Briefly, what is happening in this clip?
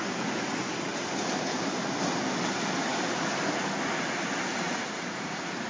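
Heavy ocean surf breaking and washing up a beach.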